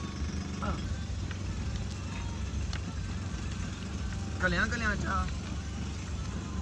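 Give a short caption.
Steady low rumble of a car driving slowly, heard from inside the cabin.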